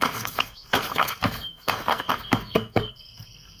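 A hand-held stack of A5 paper sheets rustling and flapping in a quick run of swishes as it is shaken and pulled to loosen and align the sheets. Near the end the stack is knocked once, upright against the table, to square its edges.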